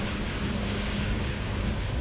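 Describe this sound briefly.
Freight train running, heard from aboard a moving freight car: a steady, loud running noise of wheels on rail with a faint steady hum.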